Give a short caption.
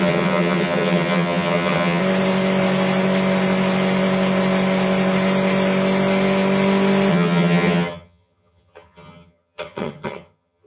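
Small electric food processor running steadily as it purees chickpeas into hummus.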